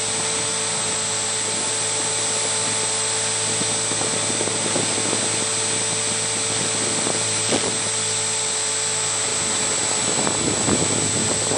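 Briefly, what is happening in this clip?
Align T-Rex 450 Sport electric RC helicopter in flight, heard from its onboard camera: a steady high whine of the motor and rotor.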